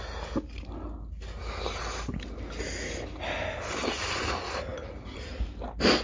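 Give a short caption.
Eating sounds: Samyang Buldak fire noodles being slurped and chewed, with heavy breathing through the mouth against the chili heat.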